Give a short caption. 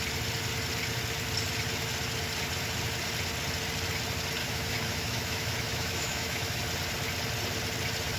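A 2017 Chevrolet Silverado's engine idling steadily under an open hood.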